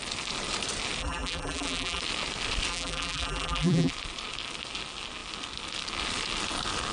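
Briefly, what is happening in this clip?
Steady crackling and rustling with many small scattered clicks, from grit crunching and camera handling while moving along a rough, gravelly road.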